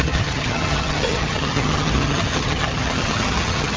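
Bus engine and road noise heard from inside the bus: a loud, steady low rumble.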